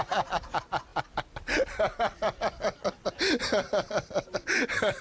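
A man laughing, a long run of short, quick bursts of laughter.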